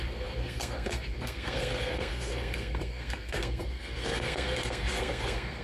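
Denim jeans being handled and folded: faint fabric rustling with scattered light clicks and taps, over a steady low hum.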